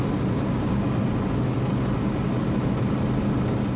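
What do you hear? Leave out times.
1979 Dodge D300 pickup's 360 V8 with a four-barrel carburettor running at a steady cruise, with road noise, heard inside the cab. The engine drone holds an even pitch with no shifts or revving.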